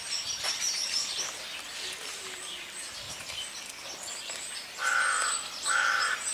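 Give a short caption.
Outdoor bird calls.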